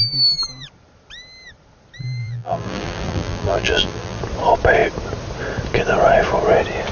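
Mouth-blown fox call: one long, high squeal that slides down in pitch and cuts off, then two short squeaks that rise and fall, made to draw a fox in. Whispered voices follow.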